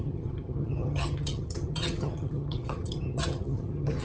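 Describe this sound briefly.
Stiff cookie dough with chocolate chips being mixed in a stainless steel bowl: irregular clicks and scrapes of a spoon against the metal, with soft squishing of the dough.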